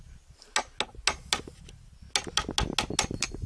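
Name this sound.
chisel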